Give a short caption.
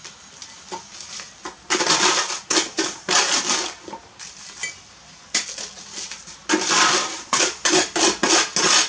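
Bricklayer's steel trowel scraping and knocking on mortar and brick while a brick wall is laid: bouts of clattering scrapes.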